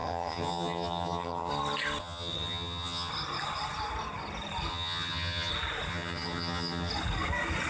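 A small two-stroke motorcycle engine, the stock Yamaha V80's, drones at idle, drops in pitch about half a second in and stops after a click about two seconds in. Night insects then chirp: a steady high trill with evenly repeated chirps.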